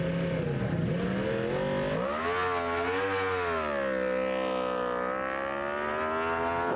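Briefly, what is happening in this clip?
Superstock 1000 racing motorcycle engines running hard up a hill-climb course, the note stepping between gears.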